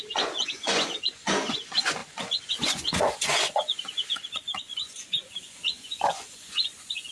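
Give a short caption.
Two-day-old Aseel chicks peeping in a faint, rapid stream of short high chirps, with a mother hen clucking now and then.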